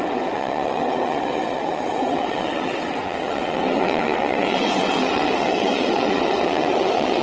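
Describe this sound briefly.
A train passing at speed.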